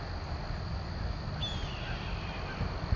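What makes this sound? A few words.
diesel locomotive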